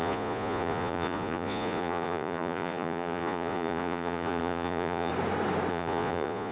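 Caterpillar 336E hydraulic excavator working a demolition crusher against concrete: steady engine running with scattered knocks and crunches of concrete, and two short high squeaks, about two seconds in and near the end.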